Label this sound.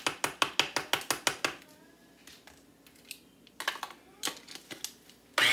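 kitchen appliance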